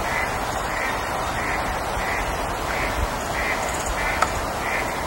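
An animal calling over and over in short, evenly spaced notes, about three every two seconds, with a single sharp snap about four seconds in.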